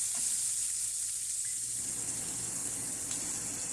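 Sliced bell peppers, celery and onion sizzling in hot oil in a nonstick skillet, a steady high hiss as they are stirred. About two seconds in, a lower steady rush from the kitchen vent fan joins it.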